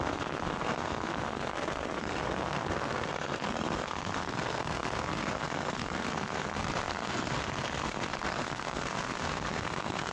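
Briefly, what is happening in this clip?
Steady rain falling.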